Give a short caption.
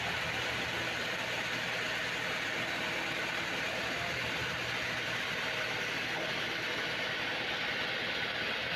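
Sawmill band saw running steadily and cutting through a mahogany log.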